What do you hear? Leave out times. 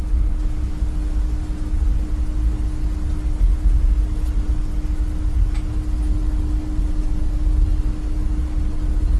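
Steady flight-deck noise of a taxiing Airbus A330: a constant low rumble with a steady hum, with its engines at taxi idle.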